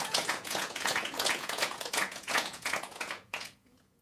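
Audience applauding: a dense patter of many hands clapping that thins out and stops about three and a half seconds in.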